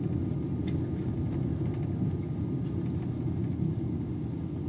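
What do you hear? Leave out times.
Inside the cabin of a Boeing 777-300ER rolling out on the runway after landing: a steady low rumble of the engines and wheels, with a few faint clicks.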